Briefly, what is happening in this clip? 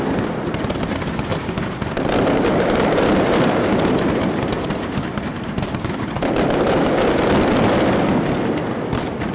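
Fireworks display.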